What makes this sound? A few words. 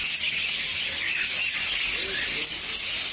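parrots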